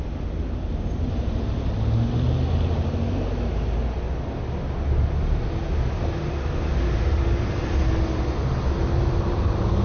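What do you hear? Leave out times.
A car driving, with a steady rumble of engine and road noise.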